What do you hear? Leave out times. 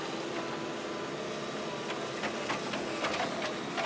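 Tracked excavator's diesel engine and hydraulics running steadily under load while its ditch-cleaning bucket drags weed and mud through a water-filled ditch.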